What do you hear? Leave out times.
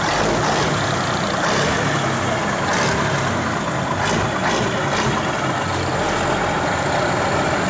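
Engine of a vintage Mack B-model semi tractor running steadily as the truck rolls slowly past, pulling an empty flatbed trailer.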